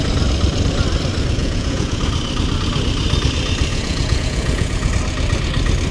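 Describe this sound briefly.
A motor vehicle engine idling steadily close by, a continuous low rumble with street traffic behind it.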